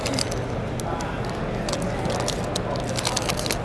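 Foil trading-card pack wrapper being torn open and crinkled by hand: a string of short, sharp crackles over a steady background hubbub.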